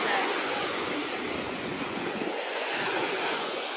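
Sea waves washing onto a sandy beach, a steady surf sound.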